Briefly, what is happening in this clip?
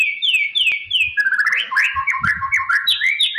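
White-rumped shama (murai batu) singing loudly and continuously, phrase after phrase of fast repeated notes, many sliding down in pitch.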